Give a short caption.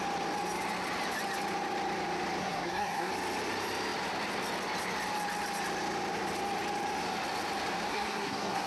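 Go-kart motor running under way, a steady whine whose pitch rises and falls as the kart speeds up and slows for the corners, over a constant rush of noise.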